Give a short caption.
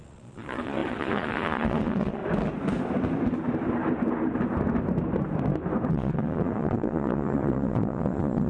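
Thunder from a dry thunderstorm.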